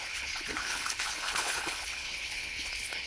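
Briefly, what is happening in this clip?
Water trickling and lapping against the bank under a steady chirring of crickets, with scattered small clicks.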